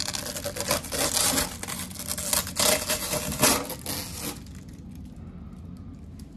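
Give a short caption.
Unboxing handling.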